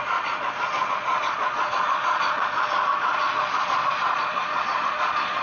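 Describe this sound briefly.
Model train running past on its track.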